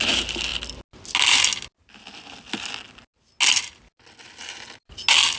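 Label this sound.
wax beads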